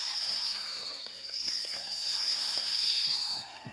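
Consumer fireworks going off: a shrill whistle slowly falling in pitch, other whistles gliding downward, and scattered sharp pops. The whistling dies away shortly before the end.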